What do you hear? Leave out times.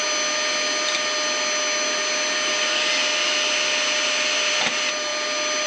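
Handheld cordless mini vacuum (an Opolar 3-in-1 air duster and vacuum) running with a steady high whine as it sucks up drilling debris.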